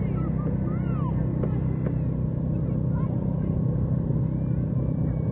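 Steady low hum on an old camcorder's soundtrack, with faint high calls that rise and fall now and then over it.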